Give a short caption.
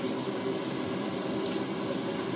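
A steady rushing background noise.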